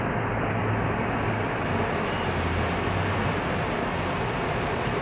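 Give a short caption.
Steady background hiss inside a room.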